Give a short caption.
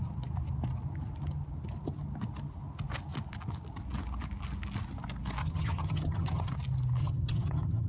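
A Nez Perce horse's hooves walking on gravel and grass.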